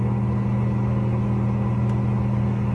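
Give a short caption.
Birmingham KV50 vertical bandsaw running idle with no workpiece: a loud, steady motor hum with the blade whirring.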